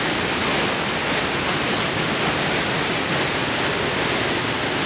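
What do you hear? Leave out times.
Mountain creek rushing over boulders in a steep whitewater cascade.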